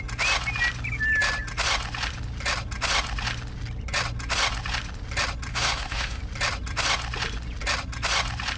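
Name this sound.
shovel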